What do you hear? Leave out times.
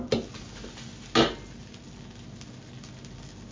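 Beaten egg hitting hot oil in a steel wok.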